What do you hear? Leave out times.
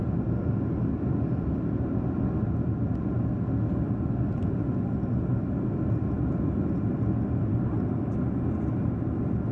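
Steady cabin roar of a Boeing 737-400 in flight on approach, heard from inside the passenger cabin: the rush of air and its CFM56 turbofan engines, with faint steady engine tones running through it.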